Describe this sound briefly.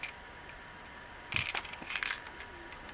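Small metal binder clips being handled and clamped on, their steel jaws and wire handles clicking and clinking in scattered sharp snaps.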